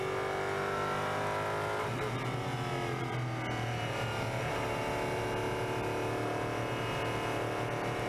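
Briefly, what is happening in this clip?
LMP3 prototype's Nissan V8 heard from the cockpit at racing speed, revving up through the gears and dropping back on the downshifts, over a steady rush of wind and tyre noise.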